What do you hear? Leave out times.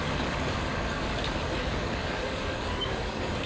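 A passenger train rolls past, hauled by Class 20E electric locomotives.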